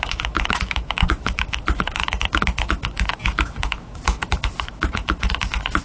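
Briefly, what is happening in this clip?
Continuous fast typing on a lightly modded HexGears Soda68 mechanical keyboard with Gateron Silver linear switches and PBT double-shot Cherry-profile keycaps: a dense, uneven run of key presses.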